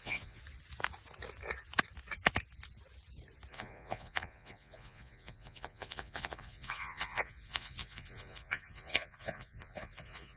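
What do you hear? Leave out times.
Wood fire crackling in a small titanium box stove.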